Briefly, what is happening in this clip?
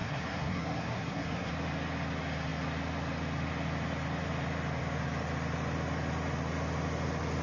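Shantui SD16 crawler bulldozer's diesel engine running under load.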